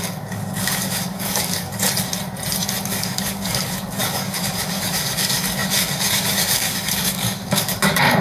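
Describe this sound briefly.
A knife sawing through the crisp, flaky baked puff-pastry crust of a beef Wellington: crackling and scraping, with a few sharper cracks of the crust.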